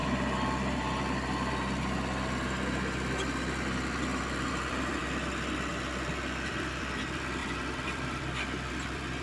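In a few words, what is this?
excavator engine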